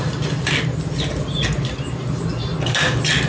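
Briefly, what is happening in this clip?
Stainless-steel dishes clinking and clattering as food is served: a steel bowl used as a lid is lifted off a steel pot and bowls are handled and set down.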